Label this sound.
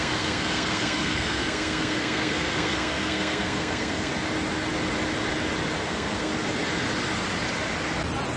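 floodwater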